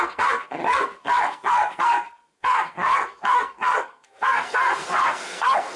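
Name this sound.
dog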